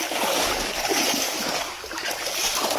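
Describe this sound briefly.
River water flowing and splashing.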